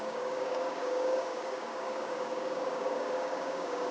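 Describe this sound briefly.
Vehicle driving.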